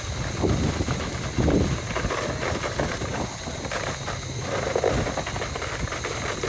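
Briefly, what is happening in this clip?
Concrete pump truck running steadily while pumping concrete through its boom hose, with a few louder low thumps along the way.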